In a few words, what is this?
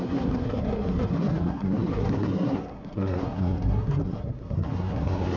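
electric tractor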